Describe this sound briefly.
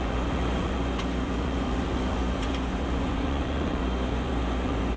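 Steady low drone of running diesel engines from fire apparatus, with a rumbling noise bed; the drone changes abruptly several times.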